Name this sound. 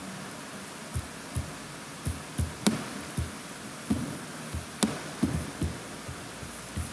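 thumps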